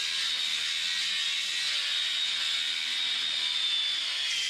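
A power tool running steadily with a thin high whine that wavers slightly and dips briefly near the end.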